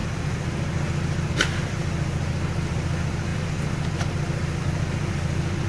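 Steady low hum of a car interior, with one sharp click about one and a half seconds in.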